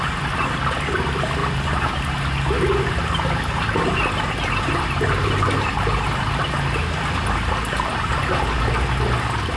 紙教堂體驗廚房, 桃米里Puli Township - Irrigation channels
Irrigation channels, Birds sound, Flow sound
Zoom H2n MS+XY
Nantou County, Puli Township, 水上巷, 7 June 2016, 15:41